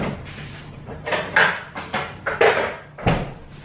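Off-camera knocks and clatters of a cupboard door and items being moved about as a small ketchup bottle is fetched, the loudest two about one and a half and two and a half seconds in, with a dull thump near the end.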